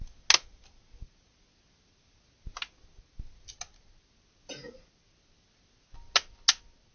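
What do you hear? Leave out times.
Plastic case of an HP laptop being pried open around its edge: about a dozen sharp clicks and snaps at irregular intervals as the clips are worked.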